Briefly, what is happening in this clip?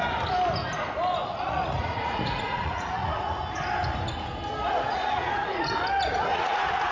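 Basketball game in a gym: a ball dribbling on the hardwood floor, sneakers squeaking in short rising and falling chirps, and players and spectators shouting.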